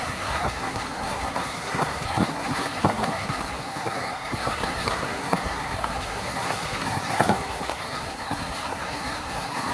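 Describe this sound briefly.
Moving passenger train heard from inside the coach.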